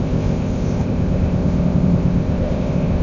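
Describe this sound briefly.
Inside a city bus on the move: a steady drivetrain hum with road noise, and a faint whine that glides up and down in pitch a few times as the bus changes speed.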